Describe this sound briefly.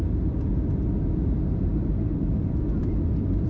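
Airbus A320-family airliner cabin noise on descent: the turbofan engines and rushing air heard from a window seat, a steady deep rumble with a faint even hum.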